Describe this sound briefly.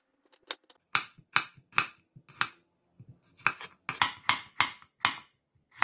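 Chef's knife chopping vegetables (mushroom, onion, carrot) on a wooden cutting board. Separate sharp knocks of the blade on the wood, some spaced out and some in quick runs.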